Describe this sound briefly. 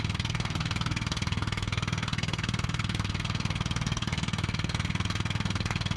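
Small outrigger fishing boat's engine running steadily while the boat is underway, a constant low hum with the hiss of water and wind along the hull.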